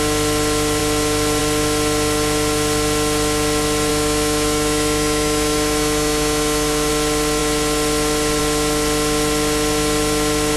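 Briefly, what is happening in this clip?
Steady electrical hum made of several fixed tones, over a constant hiss.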